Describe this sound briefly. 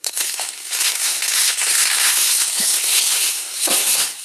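Thin clear plastic bags of diamond-painting drills crinkling as they are handled and turned over, in several long stretches broken by short pauses.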